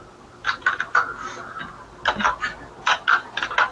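Typing on a computer keyboard: faint keystrokes in three short runs of a few clicks each, with brief pauses between.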